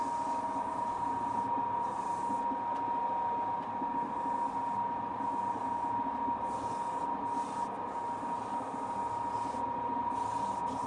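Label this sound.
wood lathe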